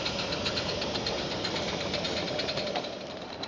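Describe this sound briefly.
Roundhouse Fowler live steam garden-railway locomotive running with a coach.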